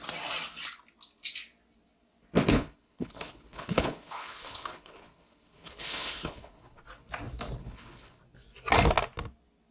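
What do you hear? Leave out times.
Cardboard kit box being opened: the tape seals are broken and the lid is slid off, with rustling and scraping of cardboard. Several heavy thumps come as the box is handled.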